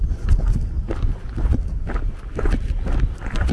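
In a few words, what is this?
footsteps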